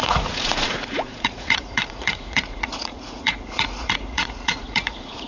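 Rustling, then a string of about a dozen sharp taps, roughly three a second, made by hands working on an irrigation pipe's T-connection.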